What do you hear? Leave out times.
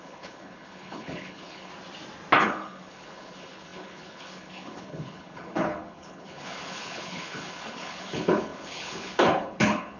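Whole plucked chicken carcasses being handled at a stainless steel sink and table: scattered clunks and knocks against the metal.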